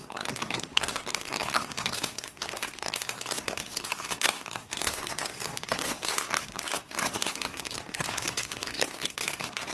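Plastic wrapper of a trading-card starter pack crinkling and crackling continuously as hands pull it open and peel it off.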